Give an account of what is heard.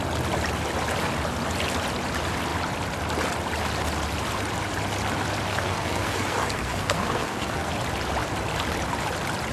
Soundscapes > Nature
Sound of current in the Mapocho River, Chile.
Recording made in Chile, Santiago, on the Mapocho River, near the airport, at 6:00 pm, recorded with Zoom H6.